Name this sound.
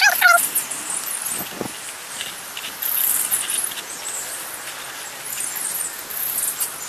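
bird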